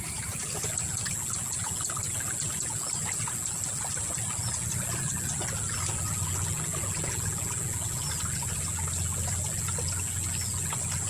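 Water trickling in a small ditch, over a steady high-pitched whine, with a run of faint ticks in the first half.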